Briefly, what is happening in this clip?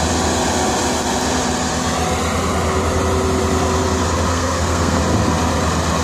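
Caterpillar E120B excavator's diesel engine running steadily while it digs and loads, with a low constant note and some higher tones that drift slowly up and down.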